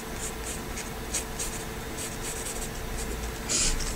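A pencil sketching on paper: a run of short, light scratching strokes, with one brief louder sound near the end.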